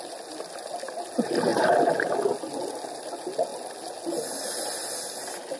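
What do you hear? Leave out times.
Scuba diver breathing through a regulator underwater: four rumbling bursts of exhaled bubbles, with short high hisses of inhalation through the regulator in between.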